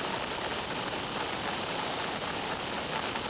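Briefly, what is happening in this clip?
Steady rush of wind over a wingtip-mounted camera on a Stearman biplane in flight, with the biplane's radial engine running underneath.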